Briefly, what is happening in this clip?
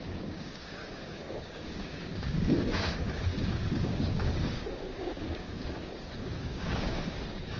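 Wind rushing over a ski camera's microphone during a fast run down a snowy slope, with skis hissing through soft snow in swells as they turn.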